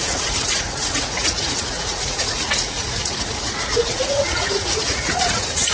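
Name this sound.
garden hose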